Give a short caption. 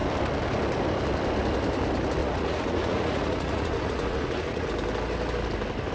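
Off-road motorbike engine running, under a loud, steady rush of noise.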